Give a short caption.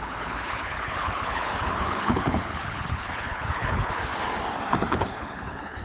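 Road traffic passing.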